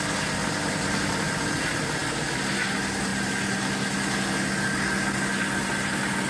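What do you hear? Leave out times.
Woodlandia LL-41.600 log lathe: a low electric hum.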